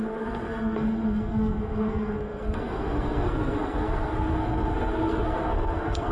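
Engwe EP-2 Pro e-bike's 750 W electric hub motor whining steadily under power at speed, over a loud rumble of fat tyres and wind. About two and a half seconds in, the whine jumps to a higher pitch as the speed rises.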